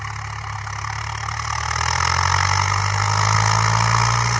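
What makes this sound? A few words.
tractor engine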